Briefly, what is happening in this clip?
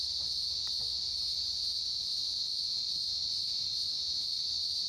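Insects singing, a steady high-pitched continuous trill that holds unbroken throughout, with a faint low rumble coming and going underneath.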